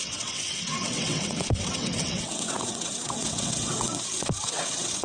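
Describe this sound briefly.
Steady hissing metalworking noise with three sharp knocks.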